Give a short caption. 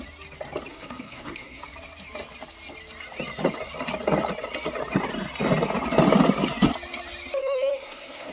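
Small electric motor of a child's ride-on toy car running as it drives over a rough dirt road, with clicks and rattles from the wheels and body.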